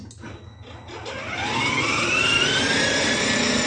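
Electric motor and gearbox of a battery-powered ride-on toy car starting up: a whine that rises in pitch as it gets going about a second in, then holds steady.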